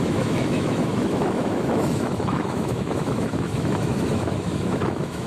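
Loud, steady wind rumble buffeting the microphone as the camera moves along a dirt track.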